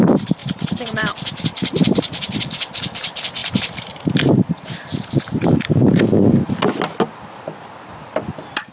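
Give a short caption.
A pump-action spring airsoft pistol, a Stinger P9T, cocked and fired several times at a metal post. Each shot is a sharp snap, with rubbing and handling noise between the shots.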